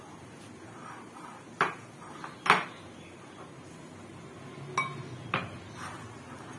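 Glass tumbler clinking and knocking against a glass mixing bowl and the counter while dough is kneaded by hand. There are four sharp clinks, the loudest about two and a half seconds in and one with a short ring, then a few lighter taps near the end.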